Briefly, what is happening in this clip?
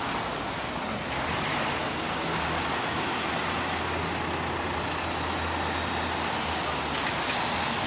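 Heavy diesel vehicles in city traffic: a fire ladder truck and a city bus pass close, engines running over road noise.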